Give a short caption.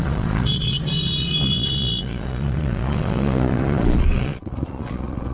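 Motorcycle engine running steadily under way.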